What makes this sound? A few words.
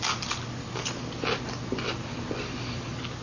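chewing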